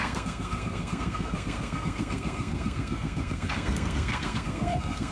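Steady low rumble of outdoor market noise with a faint, steady high tone running through it, and a few brief clatters about four seconds in.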